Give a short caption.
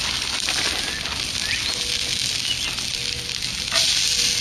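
Diced onions and sweet bell peppers sizzling as they drop into hot oil in a cast-iron skillet over a campfire, with crackling.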